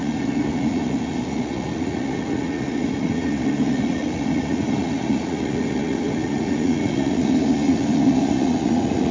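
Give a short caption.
Passenger coaches of a regional train rolling past on the rails.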